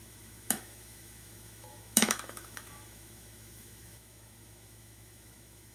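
Two sharp clinks of a glass beer mug knocking against a ceramic plate as it is handled, about a second and a half apart, the second louder. A low steady hum runs underneath.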